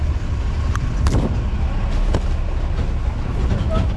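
Off-road jeep driving over a rough track: a steady low engine and road rumble with a few sharp knocks and rattles as it jolts over bumps.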